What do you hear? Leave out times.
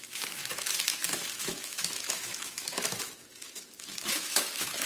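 Plastic packaging bags crinkling as they are handled and opened by hand.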